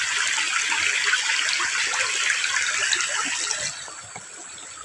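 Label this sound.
stream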